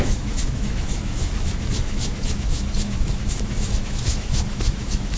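Quick, repeated scraping strokes over oiled skin on the back, about three or four a second, stopping shortly before the end; this is soft-tissue work on scar tissue that leaves the skin bruising.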